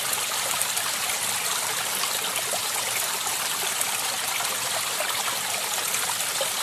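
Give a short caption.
Aquarium water trickling steadily, a continuous running-water hiss with tiny crackling splashes.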